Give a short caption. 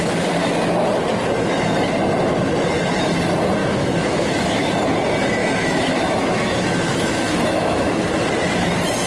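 Empty intermodal flatcars of a Union Pacific freight train rolling past close by at steady speed: a continuous rumble of steel wheels on rail, with thin high wheel-squeal tones and repeated clicks from the wheels crossing rail joints.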